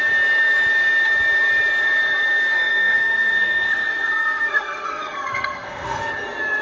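Twin-engine radio-controlled F-15 model jet with a steady high whine, then its engines winding down, one falling in pitch at about three and a half seconds in and another about a second later.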